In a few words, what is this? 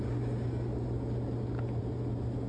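bus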